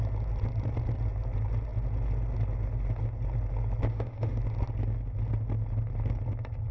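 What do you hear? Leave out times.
Steady low rumble with scattered rattling clicks from a bicycle rolling over a brick-paved street, picked up through a seat-post-mounted GoPro Hero 4.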